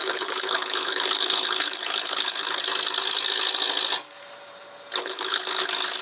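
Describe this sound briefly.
A turning gouge cutting a spinning glued-up walnut blank on a Laguna Revo 1836 wood lathe, rounding it and working it toward shape. There are two long cuts.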